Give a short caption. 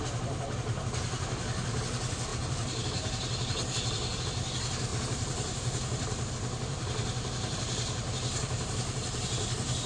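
A motor running steadily with an even low hum that does not change in pitch or level.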